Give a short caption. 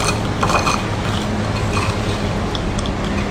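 A spoon stirring roasted chickpeas coated in melted chocolate in a bowl.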